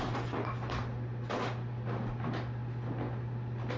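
Several short clicks and knocks, the loudest about one and a half seconds in, over a steady low hum.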